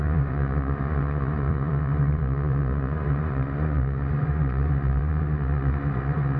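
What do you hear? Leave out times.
ICP Bingo ultralight's engine and propeller running at a steady cruise, heard as a loud, even drone inside the cockpit.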